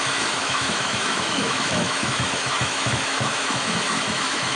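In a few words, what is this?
hand mixer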